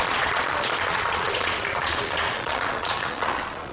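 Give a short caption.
Crowd of spectators applauding.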